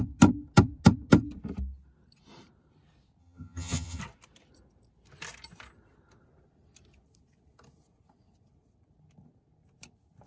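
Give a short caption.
A hammer driving a cable staple into a wooden attic joist to fasten electrical cable.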